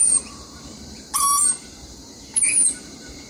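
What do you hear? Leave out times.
Rainbow lorikeets calling while they feed.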